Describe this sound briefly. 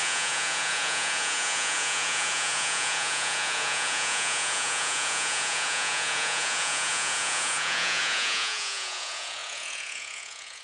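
Handheld angle grinder grinding the cutting edge of a steel lawn mower blade clamped in a vise: a loud, steady grinding hiss over the motor's whine.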